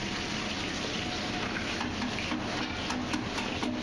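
Steady rushing noise of a commercial kitchen, from the ventilation hood and gas burners. Five or six short sharp knocks and clinks, like metal pans or utensils being handled, come in the second half.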